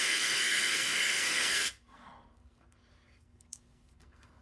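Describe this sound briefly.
Air-compressor blow gun blasting compressed air through the bore of a Mossberg MVP bolt-action rifle to blow out the barrel after cleaning patches.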